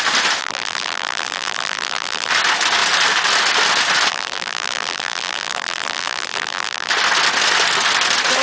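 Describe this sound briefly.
Monsoon hailstorm: hail and heavy rain pelting down without let-up, a dense, steady hiss made of countless small impacts.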